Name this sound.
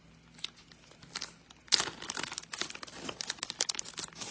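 plastic packaging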